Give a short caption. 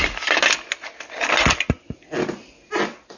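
Clam shells clattering against each other and against a plastic bowl as they are poured in from a metal colander.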